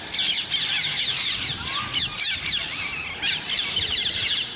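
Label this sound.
parakeet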